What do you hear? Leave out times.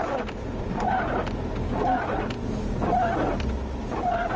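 Steady low hum of an idling car heard from inside its cabin, with scattered short clicks and knocks.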